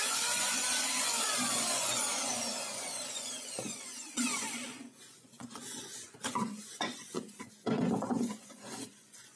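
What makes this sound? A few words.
drill press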